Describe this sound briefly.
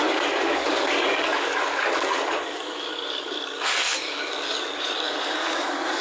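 Truck-mounted borewell drilling rig at work: it runs steadily while compressed air blows muddy water and cuttings out of the borehole around the drill pipe.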